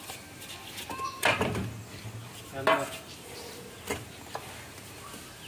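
A few sharp knocks of bricks being set and pressed into line against a straight edge, the loudest about a second in, then others about two and a half and three and a half seconds in.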